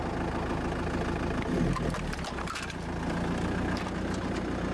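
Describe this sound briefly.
A car tyre rolling over hollow plastic toys, cracking and crunching them in several separate bouts of sharp cracks.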